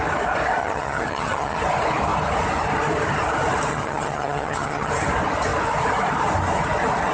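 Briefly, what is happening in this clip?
Steady rush of a shallow river running over rocky rapids.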